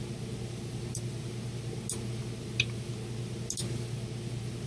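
Computer mouse clicking: a few single sharp clicks roughly a second apart and a quick double click past the middle, over a faint steady low hum.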